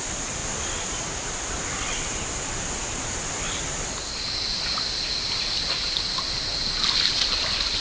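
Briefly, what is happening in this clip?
African forest elephants wading in a shallow forest creek: water splashing and sloshing under their feet, over a steady high-pitched insect drone.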